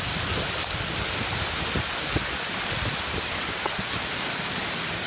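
Torrential rain with small hail falling on a flooded paved street: a steady, dense hiss with scattered sharp ticks of stones striking.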